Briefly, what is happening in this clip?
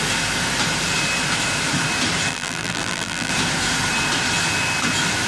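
Steady machinery din of a coconut milk bottling line running: an even hiss with a few constant whining tones from motors, fans and conveyors, and occasional faint clicks.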